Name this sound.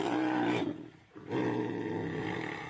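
tiger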